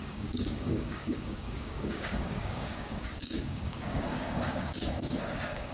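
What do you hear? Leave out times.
Small neodymium magnetic balls snapping together with sharp metallic clicks as ball-built train cars are coupled.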